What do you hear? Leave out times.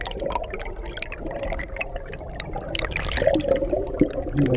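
Underwater audio through a submerged camera: muffled bubbling and rushing water.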